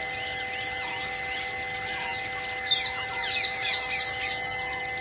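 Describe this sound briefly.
Outdoor ambience with birds calling.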